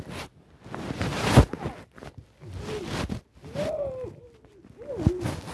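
Blankets and plush toys rustling against the phone, then several short wordless hums from a child that glide up and down in pitch.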